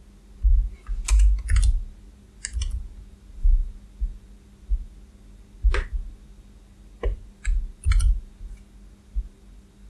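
Scattered computer mouse clicks and keyboard keystrokes, irregular and a second or so apart, each with a dull knock, over a faint steady hum.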